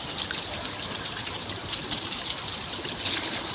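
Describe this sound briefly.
Mallard ducks quacking in short bouts over a steady outdoor wash of stream water.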